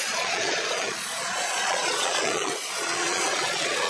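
Truck-mounted wood chipper running and chipping logs, a steady dense rushing noise without pause.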